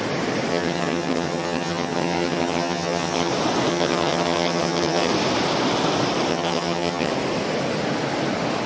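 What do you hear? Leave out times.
A shallow river rushing steadily over rocks and riffles.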